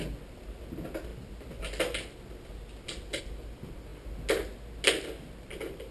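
Scattered short clicks and taps in a small room, about ten in all, the loudest a little past halfway: footsteps and whiteboard markers being picked up from the board's tray.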